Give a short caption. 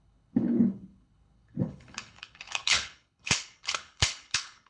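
Hard plastic parts being handled on a table.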